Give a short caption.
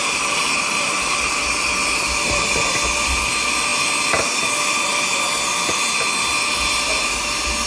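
Small handheld vacuum cleaner switched on, spinning up and running with a steady high whine while it sucks dust off a 3D printer's extruder.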